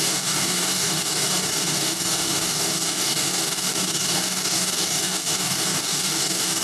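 Shop vac running steadily: an even rushing hiss over a low hum as it pulls suction through a hose to a syringe tip.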